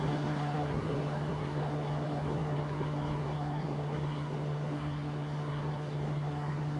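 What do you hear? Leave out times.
Steady low mechanical hum over a constant wash of noise, unchanging throughout.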